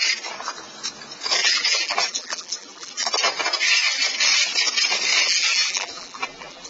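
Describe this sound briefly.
Raccoon crunching dry cat kibble close to the microphone, in bursts of chewing with short pauses between.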